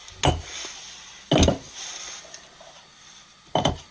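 Chunks of cocoa butter dropped by hand into a mug, knocking against it: about four short knocks, spaced out, with two close together near the end.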